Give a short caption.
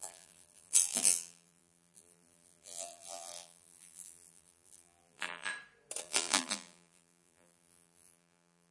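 Kitchenware knocking and clinking as plastic bowls are handled in a glass mixing bowl and a steel lid is set on top: a few sharp knocks.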